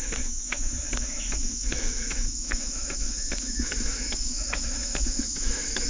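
Steady high-pitched drone of a summer cicada chorus, with a runner's footsteps on the trail landing about two to three times a second.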